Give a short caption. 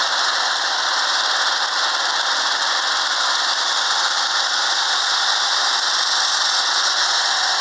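Ford 981 tractor engine running steadily, heard up close at the open Select-O-Speed transmission, with a loud steady high hiss over the engine's low note.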